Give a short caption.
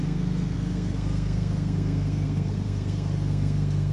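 A motor running steadily with a low hum.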